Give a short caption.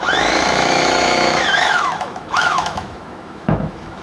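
A handheld Wazir portable bag closer sewing machine runs in three bursts: a short one.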